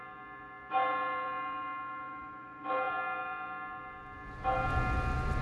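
A ringing bell-like chime struck three times, about two seconds apart, each stroke fading slowly. From about four and a half seconds in, a steady low rumble of city traffic joins under it.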